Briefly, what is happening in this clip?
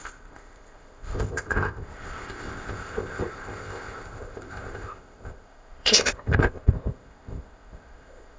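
Handling noises as the camera is moved in closer over the workbench: scattered clicks, knocks and scrapes.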